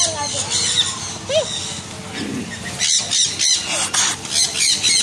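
Parrots squawking: a few shrill calls at the start, then from about halfway a quick run of loud, harsh squawks, about eight in three seconds.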